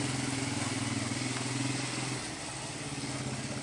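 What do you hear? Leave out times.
Suzuki LTZ400 quad bike's single-cylinder four-stroke engine running at low revs as it rides slowly, its level rising and falling a little.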